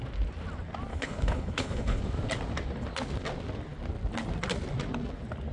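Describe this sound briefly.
Fireworks display: aerial shells bursting in quick, uneven succession, many sharp bangs and crackles over a continuous low rumble.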